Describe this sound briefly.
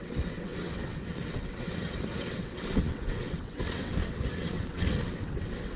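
Sailboat winches and deck gear working during a gybe: ratchet clicking and lines running through blocks, over a steady rush of wind and water.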